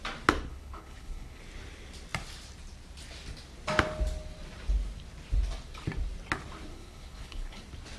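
A metal fork clinking and scraping against a dinner plate while someone eats: a few sharp clinks spread out, one about four seconds in ringing briefly, with dull low knocks on the table.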